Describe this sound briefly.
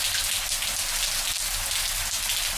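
Steady monsoon rain falling: a continuous hiss with many close, individual drop taps.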